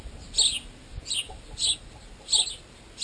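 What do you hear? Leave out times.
Sparrows chirping.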